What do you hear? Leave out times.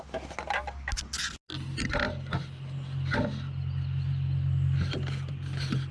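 Handling noise: a string of sharp clicks and taps with some rubbing over a steady low hum.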